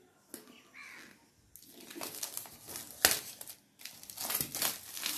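Crinkling and tearing as hands work at the plastic wrap and seal of a smartphone's retail box, in irregular rustles with one sharp click about three seconds in.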